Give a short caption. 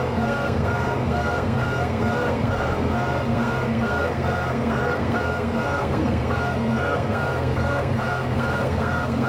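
QIDI Q1 Pro 3D printer printing, heard faintly.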